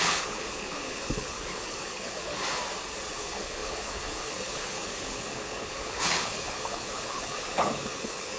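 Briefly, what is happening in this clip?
Steam tank engine dressed as Thomas the Tank Engine hissing steam steadily.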